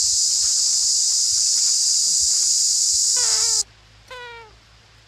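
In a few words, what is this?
animal call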